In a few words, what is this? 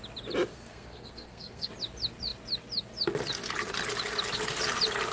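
chicks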